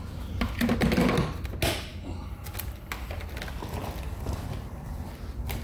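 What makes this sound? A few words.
clatter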